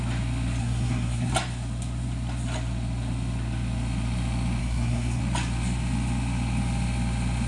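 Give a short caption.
Sany mini excavator's diesel engine running steadily.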